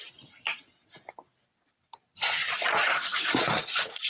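Pages of a picture book being turned and handled: a rustle of paper that starts about halfway in, after a faint click or two.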